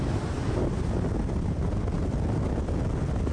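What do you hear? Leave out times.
Wind buffeting the microphone at the open helm of a Sunseeker 88 motor yacht at high planing speed, over the rush of its wake. The noise is loud and steady.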